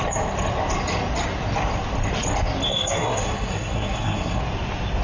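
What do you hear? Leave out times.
Motorized sliding metal gate rolling slowly open along its ground track: a low running rumble with irregular clacks and knocks.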